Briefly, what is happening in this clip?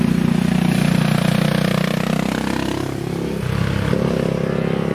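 Yamaha SRX250 single-cylinder four-stroke motorcycle engine revving under load on track, its pitch climbing through the gears and dropping off again several times as the bike accelerates and slows for corners.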